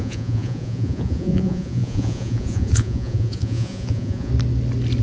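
A steady low hum with rumble under it, and a few faint clicks and taps, the clearest about three seconds in.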